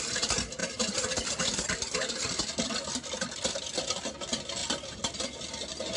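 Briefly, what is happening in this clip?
A utensil stirring water and brown sugar in a bowl, with steady, fast scraping and clinking as the sugar dissolves.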